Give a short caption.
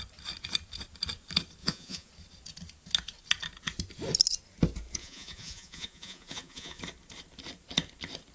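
Small screwdriver unscrewing the circuit-board screws of a hard disk drive: a run of irregular clicks, taps and scratches of the bit and screws against the board and the metal casing.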